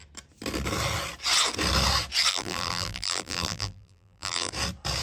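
Round file rasping back and forth through a saw chain's cutter in a run of hand strokes, with a short pause about three and a half seconds in before the strokes resume.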